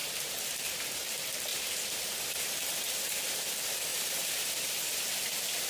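Heavy rain mixed with hail pelting down steadily, with scattered sharp ticks of hailstones striking.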